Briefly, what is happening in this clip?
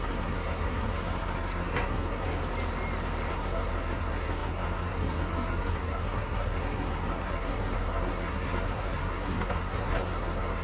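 Diesel engines of forestry machines running steadily, a winch machine close by and a harvester working below.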